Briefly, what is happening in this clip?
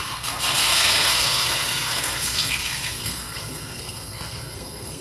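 Spoonfuls of grated-yuca dough for nuéganos going into hot oil in a frying pan and sizzling.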